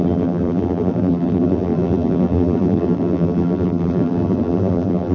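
Steady cabin noise of a jet airliner in flight, heard from inside the cabin: a constant low drone of engines and rushing air.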